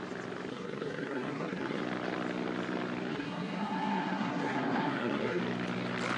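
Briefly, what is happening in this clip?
Steady low mechanical drone, like an engine or aircraft running, growing slowly louder.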